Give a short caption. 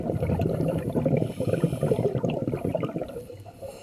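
Scuba diver breathing through a regulator underwater.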